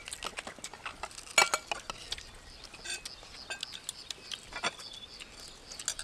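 Spoons clinking and tapping against plates as several people eat, in scattered light clicks, the sharpest about one and a half seconds in.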